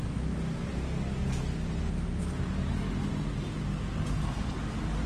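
Steady low rumble of a vehicle engine running and road traffic, with a few light clicks.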